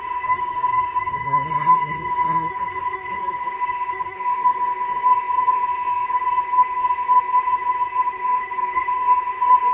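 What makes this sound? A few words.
test tone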